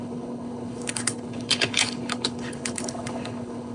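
Pen colouring in a paper challenge sheet: a few clusters of short scratchy strokes and light taps.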